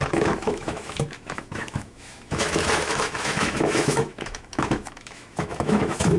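Cardboard shipping case being handled and lifted over a stack of sealed Topps Tier One baseball hobby boxes: irregular rustling, scraping and crinkling of cardboard and packing paper, with a few bumps, the sharpest near the end.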